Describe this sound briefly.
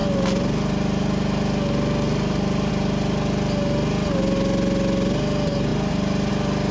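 Small engine of a cheap Chinese mini excavator running steadily, with a high whine that dips and recovers again and again.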